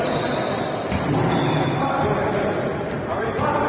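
Basketballs bouncing on a hardwood gym floor during a practice drill, a series of short thuds, with players' voices calling out in the large hall.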